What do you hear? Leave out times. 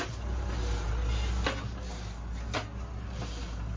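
Tractor-mounted Protech post driver hammering a fence post in.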